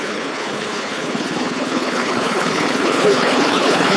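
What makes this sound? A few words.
engine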